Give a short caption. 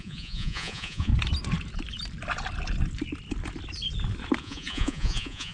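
Wet mud squelching and shallow water splashing as hands and bare legs work through soft mud, with scattered clicks and snaps throughout.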